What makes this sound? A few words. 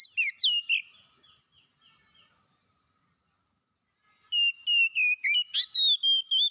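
magpie-robin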